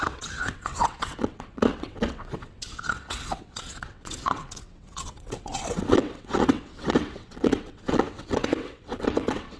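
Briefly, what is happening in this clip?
Crushed ice crunched between the teeth: a rapid run of crisp crunches, with a few short breaks between mouthfuls.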